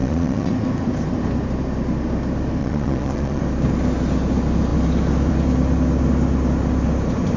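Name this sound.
bus engine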